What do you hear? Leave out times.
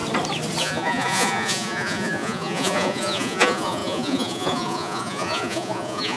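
Chickens clucking in a farmyard.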